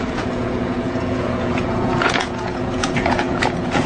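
Small metal whisk clicking and scraping against a plastic tint bowl while mixing hair bleach powder into developer, with irregular clicks mostly in the second half. A steady low hum runs underneath.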